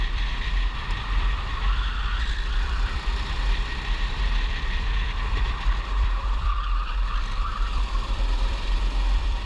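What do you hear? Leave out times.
Racing go-kart engine heard from an onboard camera at full race pace, its pitch rising and falling with the throttle through the corners, over heavy wind rumble on the microphone.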